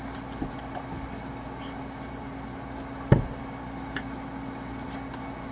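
Steady background hum with a low tone, a few faint ticks, and one sharp knock about three seconds in.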